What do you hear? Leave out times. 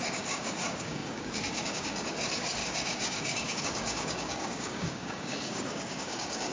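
A Crayola Colours of the World coloured pencil shading on fairly smooth colouring-book paper.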